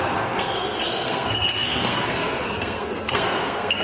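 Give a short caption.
Badminton rally: sharp cracks of rackets hitting the shuttlecock, several times, mixed with frequent short, high squeaks of players' court shoes on the wooden floor.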